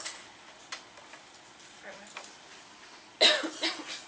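A single loud cough about three and a half seconds in, after a few seconds of quiet room tone with a few faint clicks.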